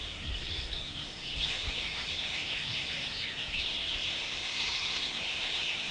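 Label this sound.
birds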